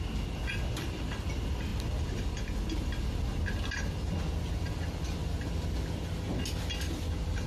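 Scattered sharp metallic clinks and taps of hand tools on a marine diesel engine being repaired, a few seconds apart, over a steady low rumble of machinery.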